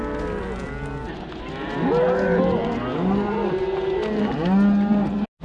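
Herd of beef cattle mooing, many deep and higher-pitched calls overlapping one another. The sound drops out briefly near the end.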